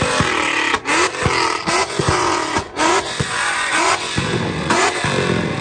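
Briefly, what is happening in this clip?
Ford Mustang engine revved in quick blips over and over, each rev broken by sharp bangs and crackles from an exhaust set up to shoot flames.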